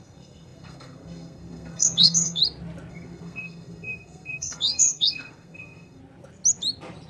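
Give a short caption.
Cinereous tit (gelatik batu) singing.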